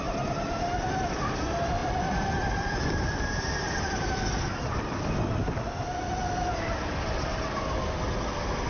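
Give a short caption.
Electric go-karts running, their motors whining in several pitches that rise and fall with speed over the rumble of the kart on the track.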